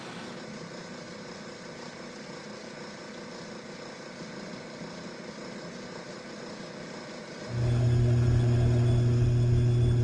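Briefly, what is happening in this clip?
Metal lathe running while a 1-1/8-inch reamer is fed into a collar held in its chuck.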